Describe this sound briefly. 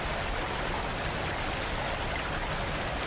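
Steady rain falling, an even hiss that holds at one level throughout, with no breaks or separate drops standing out.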